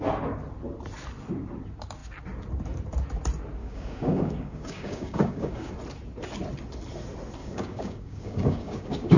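Typing on a laptop keyboard: irregular soft key clicks, with a few duller knocks in between.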